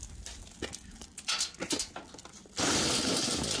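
A shattered tempered glass panel, held together with tape, dropped into a galvanized metal trash can: a loud crash of glass pieces against the metal, about a second long, near the end. Before it come faint clinks of the broken glass being handled.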